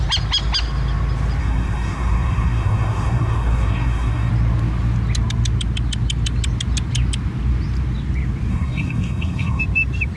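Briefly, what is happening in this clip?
Burrowing owl calling.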